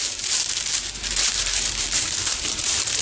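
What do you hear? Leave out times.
PVC shrink film tube crinkling and crackling continuously as it is handled and a book is slid into it.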